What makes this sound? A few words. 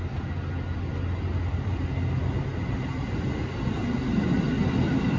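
train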